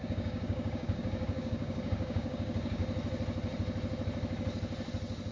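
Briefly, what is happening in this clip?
Large band sawmill running as a mango wood slab is fed through the blade: a loud, steady mechanical drone with a fast, even pulsing from the drive.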